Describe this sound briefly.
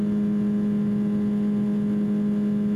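Steady cabin drone of a Boeing 767-300's twin turbofan engines climbing out after takeoff: a strong low hum with a constant tone over rushing airflow noise.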